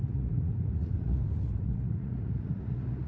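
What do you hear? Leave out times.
Car driving in traffic, heard from inside the cabin: a steady low rumble of engine and tyre noise.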